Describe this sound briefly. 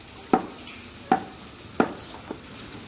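A heavy butcher's cleaver chopping beef on a round wooden chopping block.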